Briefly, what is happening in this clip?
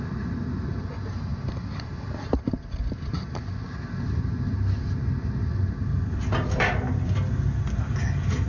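Sheet-metal door panel of a Lennox ML193 gas furnace knocking and rattling as it is fitted, over a steady low rumble.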